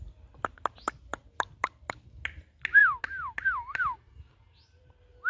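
A bird calling: a quick run of sharp clicks, about four a second, then repeated clear down-slurred whistles, five in a row, a short pause, then three more.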